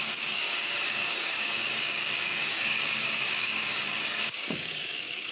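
Angle grinder with a cut-off wheel cutting through a stripped bolt held by a metal collar in a transmission mount: a loud, steady, high grinding. It dips briefly about four seconds in, runs on a little quieter, and cuts off near the end.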